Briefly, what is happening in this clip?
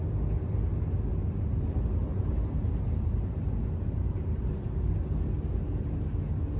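Scania DC9 8.9-litre five-cylinder diesel engine of a Scania K230UB bus running, heard from inside the passenger cabin, with a strong steady low drone.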